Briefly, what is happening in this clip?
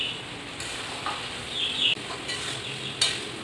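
Smoked pork frying and sizzling steadily in an aluminium wok, stirred with a spatula that knocks and scrapes against the pan now and then.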